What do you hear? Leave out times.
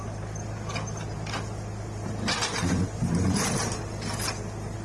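Komatsu PC75 hydraulic excavator's diesel engine running steadily under digging load, with the steel bucket repeatedly scraping and knocking through rocky soil in short loud bursts.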